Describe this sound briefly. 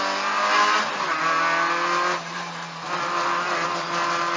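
Peugeot 205 1.9 GTI's 1.9-litre four-cylinder engine running hard under load, heard from inside the stripped cabin.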